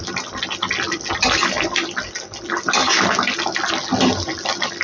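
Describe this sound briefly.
Fish curry gravy sloshing and bubbling in a metal kadai as a steel spatula stirs it, with many irregular clicks and scrapes of the spatula against the pan.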